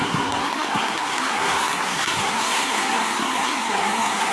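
A car driving on a wet street, its tyres making a steady hiss as an SUV drives up to the curb.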